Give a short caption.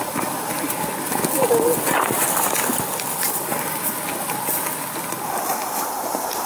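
Hoofbeats of a horse being led at a walk over frozen ground strewn with hay and thin snow: irregular soft clops and crunches.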